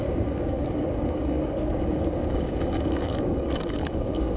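Street traffic heard from a moving bicycle: a steady low rumble of engines and tyres, with a van driving just ahead.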